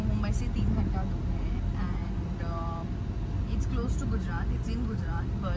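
Steady low road and engine rumble inside a moving car's cabin, with a woman's voice talking over it.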